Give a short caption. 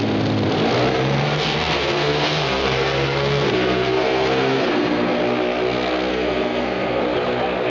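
Drag-racing engine running steadily.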